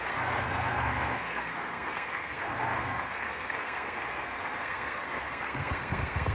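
Audience applauding, an even clatter of many hands, with dull low thumps underneath that come more often near the end.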